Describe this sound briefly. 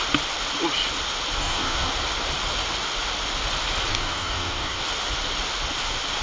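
Steady rushing hiss of skis sliding and scraping over snow during a downhill run, with wind rumbling on the camera's microphone.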